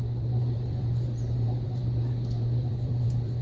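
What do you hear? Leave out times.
A steady low hum throughout, with faint light ticks and small squeaks from a brush working grease into the main gear of a spincast fishing reel.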